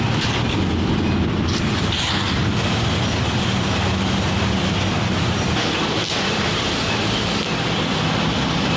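A steady motor hum under a constant rushing hiss, unbroken throughout, with a few faint brief swishes.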